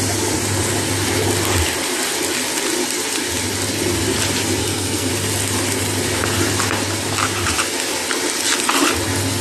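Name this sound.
machine hum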